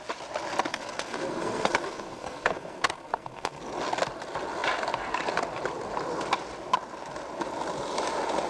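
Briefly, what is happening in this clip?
Skateboard wheels rolling over rough concrete, with repeated sharp clacks of the board striking the ground as the skaters pop and land tricks.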